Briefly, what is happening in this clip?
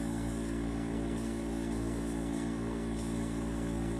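Small electric tank air compressor running steadily with a constant motor hum. Air hisses from a paint spray gun over it, dropping away briefly a few times as the trigger is let off.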